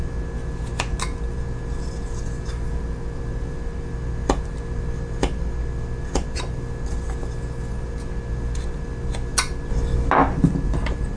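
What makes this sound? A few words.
carving knife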